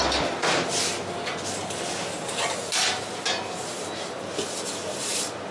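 Kitchen handling clatter: a sharp knock about half a second in, the loudest sound, then a few lighter knocks over a steady low background noise.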